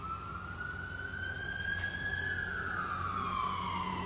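Siren wailing: one tone slowly rises for about two seconds, falls for about two, and starts rising again near the end.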